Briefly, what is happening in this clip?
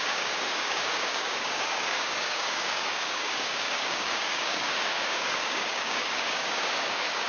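Shallow rocky mountain river rushing over boulders and small rapids: a steady, even hiss of white water with no change in level.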